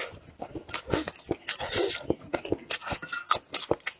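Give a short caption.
Close-miked eating sounds: wet smacking, sucking and chewing as braised crucian carp is stripped off its backbone in the mouth, in a quick, irregular run of small clicks.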